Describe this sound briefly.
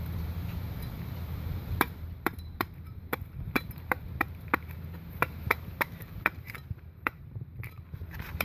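A meat cleaver chopping into a tree trunk's bark and wood.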